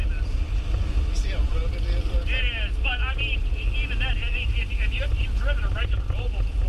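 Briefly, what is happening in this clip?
Vintage VW Beetle's air-cooled flat-four engine running while the car is driven, heard inside the cabin as a steady low rumble, with voices talking over it.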